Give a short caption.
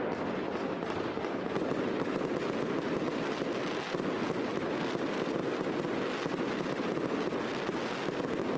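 Fireworks display: a dense, continuous barrage of bangs and crackling from aerial shells going off.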